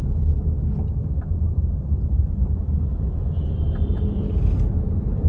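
Steady low engine and road rumble inside a Maruti Suzuki car's cabin, as the car pulls away in second gear.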